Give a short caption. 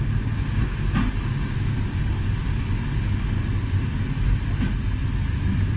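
Railway passenger coach rolling along the track, heard from the rear of the last car: a steady low rumble with a few sharp, irregular clicks as the wheels cross rail joints and points.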